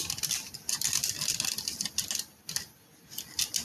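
Small plastic clicks and ticks as a transforming robot action figure is handled and its joints are moved, a quick irregular run that thins out after about two and a half seconds, with a few more clicks near the end.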